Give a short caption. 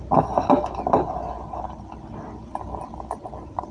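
Fingers tapping and scraping in a stainless steel bowl while pressing filling into mushroom caps.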